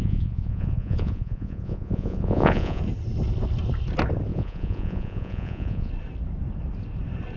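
Wind buffeting the microphone of an action camera mounted on a fishing rod, a steady low rumble, with a swell of whooshing about two and a half seconds in as the rod is swung through a cast. A couple of sharp clicks, one just before and one just after the swing.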